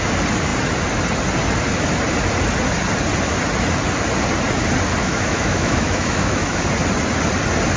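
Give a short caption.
Mountain stream cascade: a steady, full rush of water tumbling over rocks.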